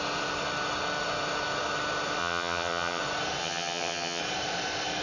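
Handheld electric heat gun running steadily, its fan blowing hot air onto a heat-shrink butt connector to shrink it. A steady rushing blow with a constant motor hum under it.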